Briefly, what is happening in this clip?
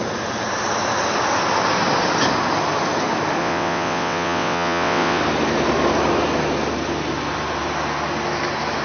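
Diesel locomotive hauling a passenger train past at a distance.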